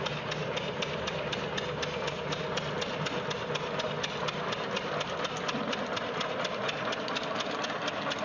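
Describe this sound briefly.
Small narrow-gauge internal-combustion locomotive engine running steadily with a rapid, even exhaust beat as it hauls a rake of steel skip wagons past at walking pace.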